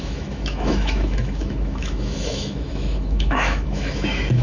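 Close-miked eating of mutton curry and rice by hand: chewing and squishing of food, with a few short, sharp breaths through the nose. Two short, loud low thumps come near the end.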